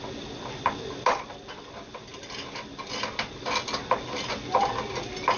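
Screwdriver clinking and scraping against the metal screws of a CPU heatsink as they are being fitted: a series of sharp, irregular metallic clicks.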